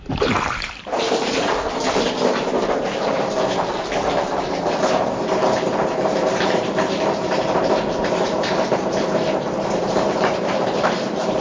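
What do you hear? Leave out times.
Mains tap water jetting from a garden hose fitting and water meter onto the bare liner floor of an empty pond, a steady splashing stream as the pond starts to fill.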